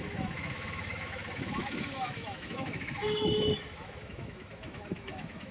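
Crowd chatter and passing traffic on a busy street, with a short horn toot about three seconds in.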